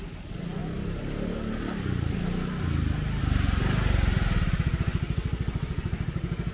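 Motor vehicle engine close by, building to its loudest about three and a half seconds in, then settling into a steady low chugging pulse.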